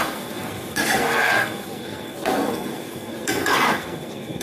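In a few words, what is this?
stirring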